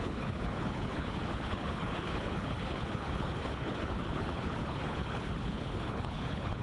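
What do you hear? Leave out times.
Helicopter in forward flight heard from a camera mounted on the outside of the fuselage: a loud, steady rush of wind over the microphone mixed with the rotor and engine noise.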